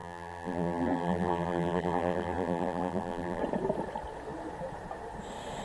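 A scuba diver breathing out through the regulator underwater: a burst of bubbling rumble starts about half a second in and lasts about three seconds before fading.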